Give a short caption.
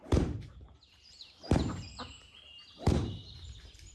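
Eight heavy chopping blows, a pause after the first three.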